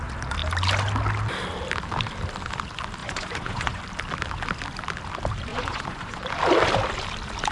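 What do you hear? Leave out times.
Paddle strokes in water from a stand-up paddleboard.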